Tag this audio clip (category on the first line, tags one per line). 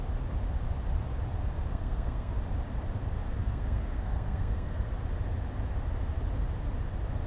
Soundscapes > Nature
alice-holt-forest
field-recording
natural-soundscape
nature
raspberry-pi
soundscape